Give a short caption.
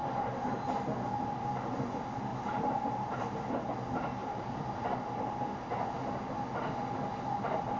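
Electric commuter train running at speed, heard from inside the passenger car: a steady rumble of wheels on rail with a steady high whine over it, and light clicks now and then as the wheels pass over rail joints.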